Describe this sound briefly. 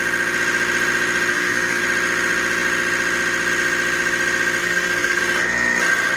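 Genco diesel fuel injection pump test bench running, its drive turning an injection pump under test with a steady mechanical whine and a high squealing tone. The note shifts a few times.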